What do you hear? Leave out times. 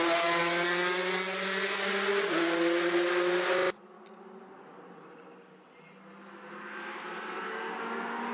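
Rally cars at full throttle, engines revving hard with the pitch climbing and dropping back at each gear change.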